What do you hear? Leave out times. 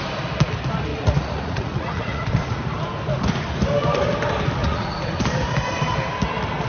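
Volleyballs being hit and bouncing on a hard indoor court, irregular sharp smacks scattered through, with players' voices echoing in a large sports hall.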